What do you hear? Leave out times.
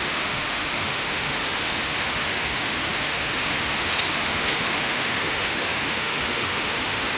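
Heavy rain falling steadily, a dense even hiss.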